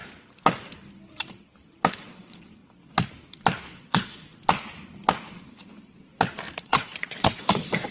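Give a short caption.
A heavy fixed-blade knife chopping into a thin standing tree trunk.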